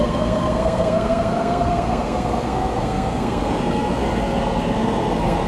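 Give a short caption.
Taiwan Railway EMU3000 electric multiple unit pulling away from the platform and gathering speed, wheels rumbling on the rails.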